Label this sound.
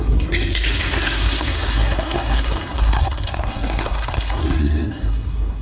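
pouring water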